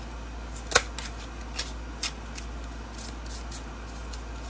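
Oracle cards being shuffled and handled: scattered soft card flicks and taps, with one sharper click about a second in, over a steady low hum.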